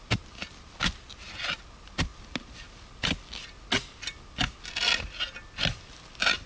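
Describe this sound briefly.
Steel spade digging into root-filled forest soil.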